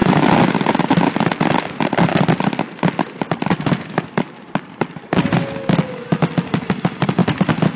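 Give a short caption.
Aerial fireworks display: a dense, continuous barrage of shell bursts and crackling, the bangs coming in quick succession.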